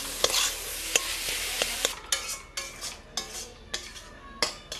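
Metal spatula stirring and scraping minced chicken around a hot metal kadai, the keema sizzling as it is mixed into the masala. About two seconds in the sizzle drops away, leaving separate scrapes and taps of the spatula on the pan.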